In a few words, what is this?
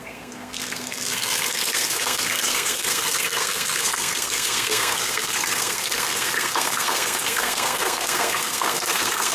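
water fountain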